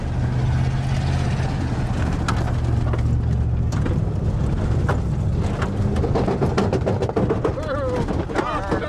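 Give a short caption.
Dirt-track bomber race car's engine running under load, heard from inside the cabin.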